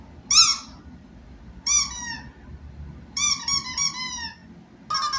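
Recorded high-pitched squeaks played for a dog, in four short bursts of quick, arching notes: a single one about half a second in, then three runs of rapid squeaks about every one and a half seconds.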